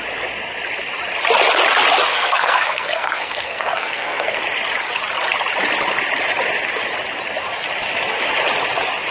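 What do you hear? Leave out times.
Sea waves breaking on a rocky shore and draining back between the rocks as a steady wash.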